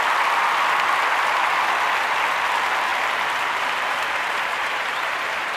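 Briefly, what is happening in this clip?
Large crowd applauding steadily.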